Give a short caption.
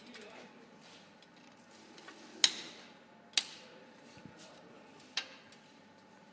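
Three sharp metallic clicks from a torque wrench with a 10 mm Allen bit as the self-extracting crank bolt of an FSA BB386EVO crankset is tightened to 38–41 Nm.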